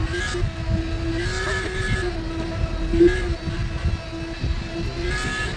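Truck-mounted concrete boom pump running while pumping concrete: a steady engine drone that wavers slightly in pitch, with a clatter recurring every second or two.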